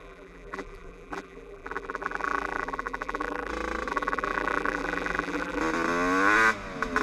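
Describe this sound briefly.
1996 Honda CR250R's 250 cc two-stroke single-cylinder engine revving as it is ridden, heard from the rider's helmet.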